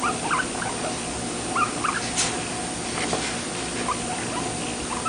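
Guinea pig making short squeaks again and again while being stroked, which the owner takes as a sign that it is happy.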